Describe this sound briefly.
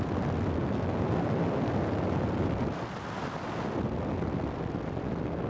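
Wind rushing over the onboard camera of an RC sailplane (Topmodel Discus 2C, 4.5 m span) in gliding flight.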